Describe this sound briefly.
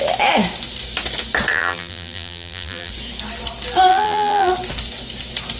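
Butter and garlic sizzling steadily in a hot frying pan as the butter melts, with a few sharp clicks and knocks now and then.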